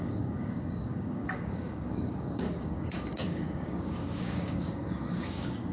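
Scouring pad scrubbing a soapy chrome BMX handlebar: a low, steady rubbing with a few sharp clicks against the metal around the middle.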